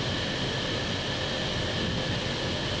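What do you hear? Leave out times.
Steady cockpit noise of an Airbus A321neo on final approach in landing configuration: an even rush of airflow over the airframe with a few faint steady tones from the flight-deck fans and avionics.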